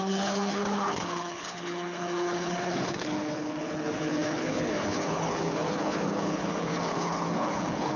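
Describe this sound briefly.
Several GT race cars running at speed on the circuit.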